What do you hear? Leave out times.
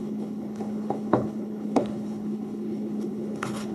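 A steady low electrical hum, with a few short clusters of crunching and clicking.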